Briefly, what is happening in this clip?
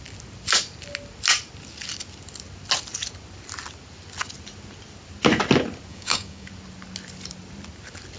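Pink glossy slime being squeezed and pulled by hand, giving sharp pops.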